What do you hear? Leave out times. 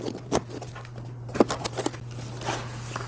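Cardboard boxes and packaging being handled while unpacking: an irregular run of sharp knocks, taps and scrapes of cardboard as the boxes are shifted and items lifted out, over a steady low hum.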